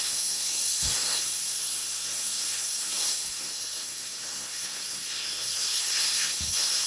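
Compressed air hissing from a blow-gun nozzle, blasting oily grime off a mower's hydrostatic transmission housing. The hiss is steady and swells and eases as the nozzle moves over the casing.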